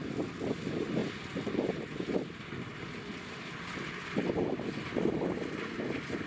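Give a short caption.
Kubota DC105X rice combine harvester running as it cuts standing rice.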